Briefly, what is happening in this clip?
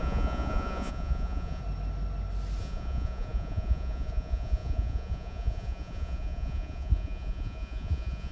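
Freight train cars rolling past with a low rumble and steady high-pitched wheel squeal.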